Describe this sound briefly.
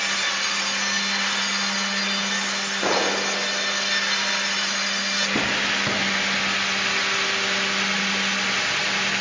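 Hydraulic vertical band saw running with a steady hum.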